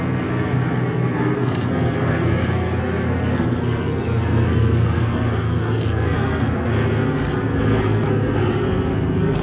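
Radial piston engines of a four-engine WWII bomber droning in flight overhead. The steady, even hum swells to its loudest about halfway through.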